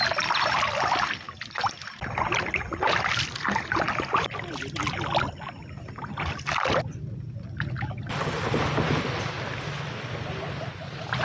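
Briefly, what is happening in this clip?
Paddle strokes swishing and splashing as a narrow wooden canoe is paddled through water hyacinth, with a few sharp knocks.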